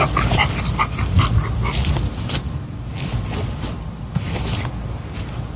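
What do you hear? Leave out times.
A sharp knock.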